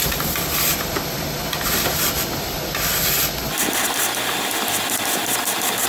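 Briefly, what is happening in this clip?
Steel fish tape being fed off its reel up through a travel trailer's ceiling cavity: a steady rubbing and scraping of the tape against the duct and framing, with a few light clicks from the reel.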